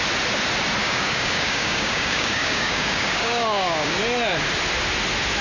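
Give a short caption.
Steady loud rush of water pumped up the FlowRider wave simulator's surface.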